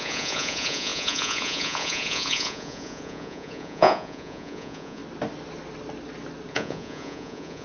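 Water pouring in a steady stream into a pan of curry gravy, stopping sharply about two and a half seconds in. Then a wooden spatula knocks against the pan four times as the gravy is stirred; the first knock is the loudest.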